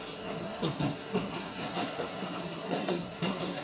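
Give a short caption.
Electric train running at speed, heard from inside the passenger car through a tunnel: a steady rumble and hum from the running gear, with the wheels knocking and clattering over the rails throughout.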